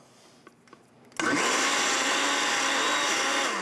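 Glass-jar countertop blender switched on about one and a half seconds in, its motor running steadily as it mixes liquid crepe batter. Near the end it is switched off and the motor winds down, falling in pitch.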